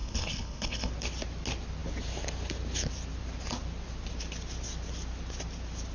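Tarot cards handled by hand: a string of light snaps and clicks as the deck is shuffled and a card drawn and laid on the cloth, the sharpest snap a little past halfway, with fewer sounds near the end.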